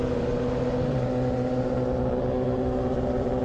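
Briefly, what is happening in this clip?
Sport motorcycle engine running at a steady cruising speed, heard from the rider's seat.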